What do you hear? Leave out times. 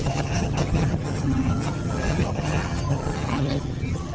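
Clicks and rattles of a plastic child's bike helmet being handled and pulled from a store display hook, over a steady low rumble, with brief faint voices.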